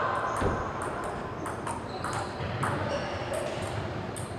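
Table tennis ball bouncing, a dozen or so sharp irregular clicks spaced a quarter to half a second apart. A drawn-out voice trails off in the first half-second.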